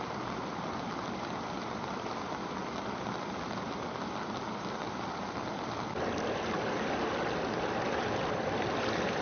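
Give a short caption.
Steady rushing of running water.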